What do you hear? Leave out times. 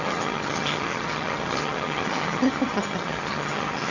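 Steady background hiss with a faint hum, even throughout.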